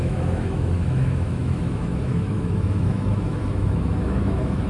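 A steady low rumble, with no level-crossing bell ringing.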